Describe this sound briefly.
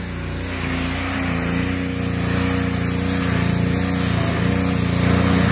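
Pressure washer running steadily, a constant motor and pump hum under the loud hiss of the high-pressure water jet blasting across fabric cushions.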